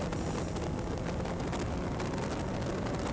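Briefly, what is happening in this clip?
Onboard sound of a VITA race car's four-cylinder engine under racing load.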